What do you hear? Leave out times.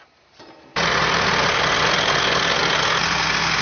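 Heavy circular saw cutting through a wooden railroad tie.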